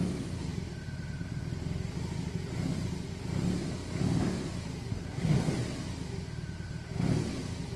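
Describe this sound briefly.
BMW R18 Bagger's 1802 cc boxer twin, fitted with a Vance & Hines aftermarket exhaust, catches and idles steadily.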